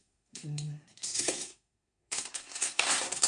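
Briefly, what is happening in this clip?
Stainless steel spoons and other cutlery clinking and clattering as they are pulled from a dishwasher cutlery basket and dropped into a plastic drawer organiser. The clatter comes in several quick runs separated by short pauses.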